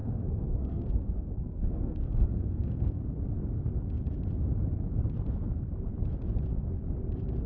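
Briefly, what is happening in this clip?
Airbus A400M Atlas's four turboprop engines and propellers, a steady low rumble as the aircraft flies low along the valley.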